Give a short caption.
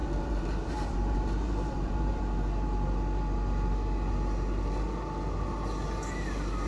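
JCB 3DX backhoe loader's diesel engine running under load while the backhoe digs stony soil, with a thin whine coming and going, and a few sharp clanks from the bucket working through the dirt.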